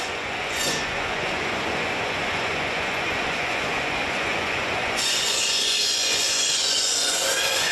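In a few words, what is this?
circular sawmill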